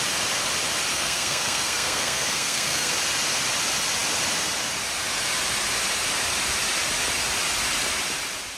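Steady, even rushing noise that fades out near the end.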